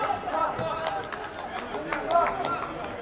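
Several men's voices shouting at once on an open football pitch, the kind of calls that follow a goal, with a few sharp knocks mixed in.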